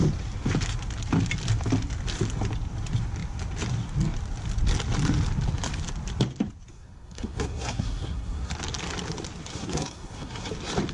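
Clear plastic bags of brake parts crinkling and rustling as they are handled, with clicks and knocks from the parts and a cardboard box, over a steady low rumble. The handling pauses briefly about six seconds in, then picks up again.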